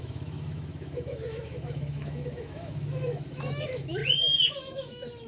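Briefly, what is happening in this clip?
Background chatter of people and children's voices.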